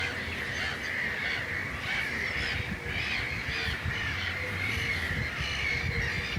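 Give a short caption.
A chorus of harsh, cawing bird calls from many birds, overlapping one after another, over a low rumble.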